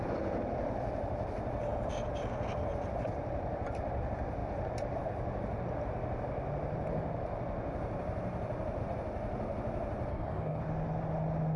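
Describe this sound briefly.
Honda CBR300R's single-cylinder engine idling steadily.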